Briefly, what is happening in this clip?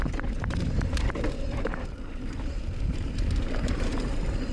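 Mountain bike riding down a rough trail: tyres rolling over dirt and rock with the bike rattling over bumps, under a constant rumble of wind on the microphone.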